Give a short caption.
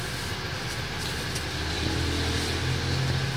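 Car engine idling, heard from inside the cabin as a steady low hum, with a few short clicks and taps.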